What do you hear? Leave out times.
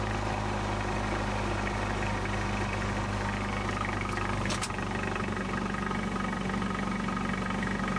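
Cessna 172SP's four-cylinder Lycoming engine and propeller running loud and steady, heard from inside the cabin during the takeoff run.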